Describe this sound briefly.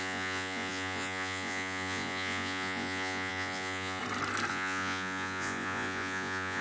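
Vacuum filtration of acetone leaf extract through a Buchner funnel: a steady watery rushing hiss of the suction drawing filtrate into the flask.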